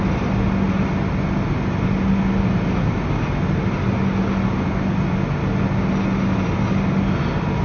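Steady background hum and hiss with a constant low drone, unchanging throughout, with no distinct pen strokes standing out.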